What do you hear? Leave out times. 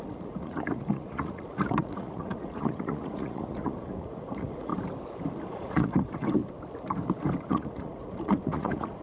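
Water sloshing and slapping against the hull of a sea kayak under way in choppy water, a steady low wash broken by frequent irregular sharp slaps.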